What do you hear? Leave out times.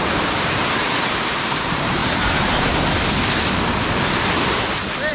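Sea surf breaking and foaming up a sandy beach close by: a loud, steady rush of waves.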